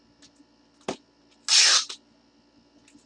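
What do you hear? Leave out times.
Gloved hands handling a trading card and a clear plastic card holder, with scattered soft rustles and clicks.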